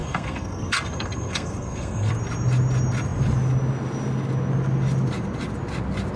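Oil drain plug being threaded back into a 2001 Ford Mustang's oil pan by hand: small metal clicks and scrapes, the sharpest about a second in. A low steady hum runs for about three seconds in the middle.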